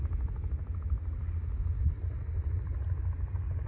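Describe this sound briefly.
Helicopter running at a distance: a steady low rumble.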